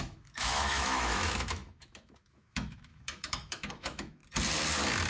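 A power wrench running down J-bolts on a leaf-spring perch bracket, in two bursts of about a second each. A few clicks and knocks come between the bursts.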